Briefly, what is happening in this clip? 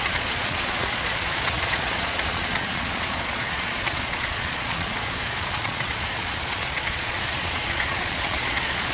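HO scale model freight train rolling past on the track, led by five Southern Pacific SD40T-2 tunnel motor models with a long string of reefer cars: a steady, even rolling noise of many small wheels on the rails.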